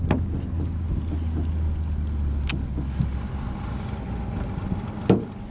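A boat's motor running with a steady low hum that stops about three seconds in, with wind on the microphone and a few sharp clicks.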